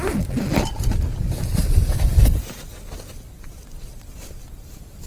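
Rustling and knocking of a backpack and nylon tent stuff sack being handled, with soft thumps and a louder thump about two and a half seconds in. After that it turns quieter, to faint rustles and footsteps on grass.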